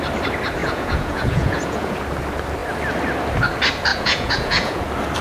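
Birds calling: scattered short high chirps, then a quick run of about six louder calls around three and a half to four and a half seconds in, over a faint steady hiss.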